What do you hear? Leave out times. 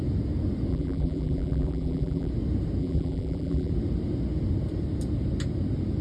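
Steady low rumble of airflow and engine noise inside the cabin of a Southwest Airlines Boeing 737 in flight on its descent.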